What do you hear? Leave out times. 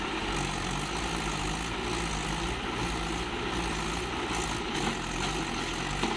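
Swaraj 735 FE tractor's diesel engine running steadily.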